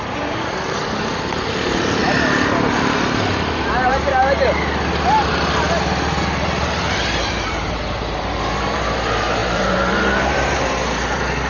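A motorcycle engine running slowly close by, a steady low hum from about two and a half seconds in until near the end, with a few brief voices of people nearby.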